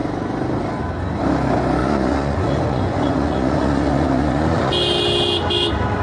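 Bajaj Pulsar 220F's single-cylinder engine running as the motorcycle speeds up from a crawl, with road and wind noise on the bike-mounted microphone. About four and a half seconds in, a vehicle horn honks: one longer blast and a short one.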